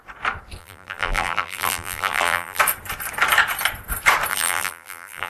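A bunch of keys jangling and rattling against a door lock, a long run of irregular metallic clicks and jingles as the door is unlocked.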